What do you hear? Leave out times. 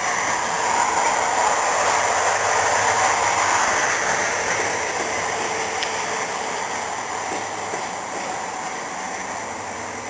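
Class 55 Deltic diesel locomotive 55009 'Alycidon', its two Napier Deltic two-stroke engines running as it moves along the platform line.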